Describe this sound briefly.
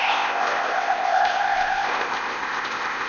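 Concert-hall audience applauding steadily, with scattered voices calling out over the clapping.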